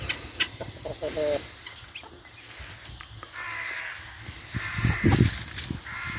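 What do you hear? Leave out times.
Domestic chickens clucking.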